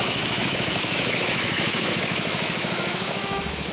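Small boat's motor running steadily with a rapid, even putter, over the rush of water.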